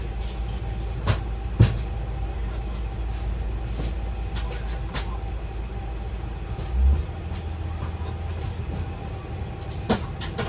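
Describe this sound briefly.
Steady low rumble and a steady hum of a powered airliner cockpit's running systems, with scattered short clicks.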